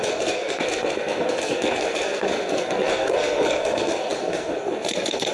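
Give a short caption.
Paintball markers firing rapid strings of shots, a near-continuous clatter of pops.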